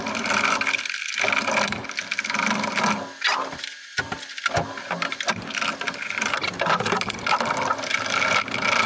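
Phillips screwdriver turning screws in the hard plastic housing of a Mosquito Magnet Patriot Plus, with scraping, clicking and knocks as the housing is turned over and shifted on a table.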